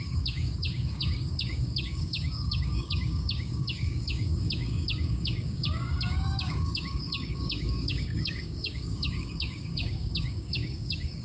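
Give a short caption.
Open countryside ambience.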